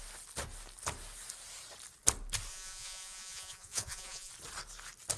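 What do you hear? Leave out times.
A very wet dish towel being slapped down and wiped across a wooden table.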